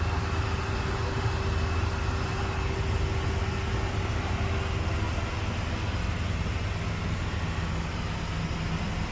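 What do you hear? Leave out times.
An engine runs steadily under a low rumble.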